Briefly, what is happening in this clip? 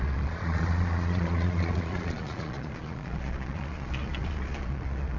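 Road traffic passing a street intersection.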